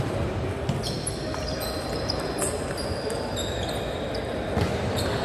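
Table tennis ball being hit back and forth in a doubles rally, sharp irregular clicks of paddle and table, the loudest just after the start. Short high squeaks come in between, about a second to four seconds in.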